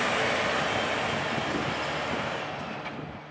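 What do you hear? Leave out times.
Mack dump truck driving past.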